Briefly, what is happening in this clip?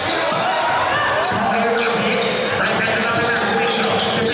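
Basketball bouncing on a gym floor during play, under a steady hubbub of voices from players and spectators, echoing in a large hall.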